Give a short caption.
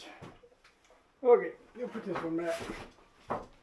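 A man's voice in three short, unclear bursts, with a few sharp knocks between them.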